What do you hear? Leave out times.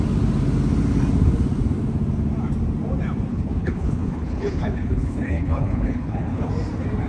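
Street traffic noise.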